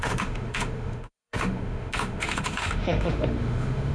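Computer keyboard typing heard through a voice-chat microphone: scattered key clicks. The audio cuts out completely for a moment about a second in.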